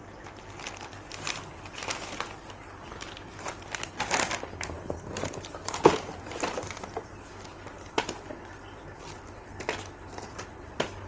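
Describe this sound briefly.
Clear plastic parts bags crinkling and rustling as they are handled.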